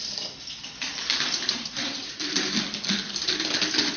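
Plastic balls of a K'nex ball machine clattering and clicking along its tracks and tumbling together, a dense rattle that starts suddenly a moment in.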